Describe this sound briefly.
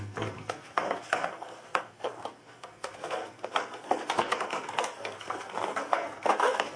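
Stiff clear plastic clamshell packaging crackling and clicking as it is handled, with irregular taps and rustles as paper inserts are pulled out of it.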